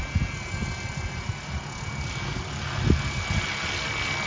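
Distant electric RC helicopter (Flywing FW450) in flight, its motor and rotor giving a faint steady high whine that becomes clear about halfway through. Irregular low rumbling of wind on the microphone is the loudest sound.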